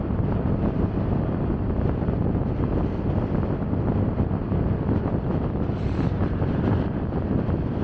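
Motorcycle riding at speed: a steady rumble of wind buffeting the microphone over the bike's engine and road noise, with a short hiss about five and a half seconds in.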